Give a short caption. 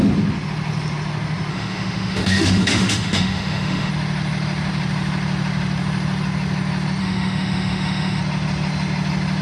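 Side-loading garbage truck.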